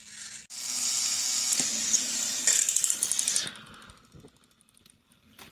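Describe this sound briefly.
Battery-powered plastic toy trains clattering as they run along plastic track and tumble off it into a heap, with a small toy motor humming steadily in between.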